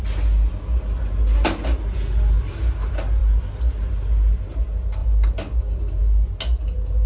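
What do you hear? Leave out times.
Several sharp clinks and knocks of metal cookware being handled, over a steady low rumble.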